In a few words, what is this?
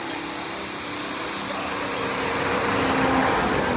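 motor vehicle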